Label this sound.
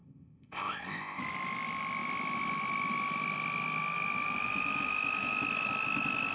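hand mixer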